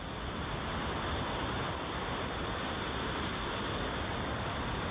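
Rain-swollen, muddy village stream rushing past in spate: a loud, steady rush of water.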